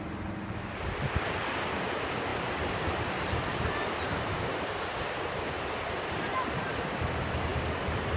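Swollen, fast-flowing river water rushing and churning, with small waves breaking against a rocky bank, and wind on the microphone. The steady rush grows fuller about a second in.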